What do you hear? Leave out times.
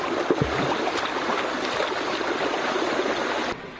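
Shallow stream running over rocks.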